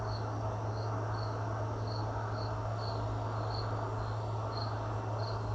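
A cricket chirping steadily, about two short high chirps a second, over a steady low hum.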